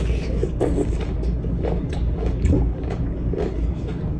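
A person biting into and chewing raw cucumber, with a few short crunches spaced irregularly.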